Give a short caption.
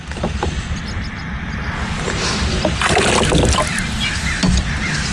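Fishing kayak on a river.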